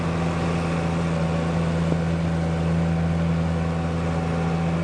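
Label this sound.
tractor engine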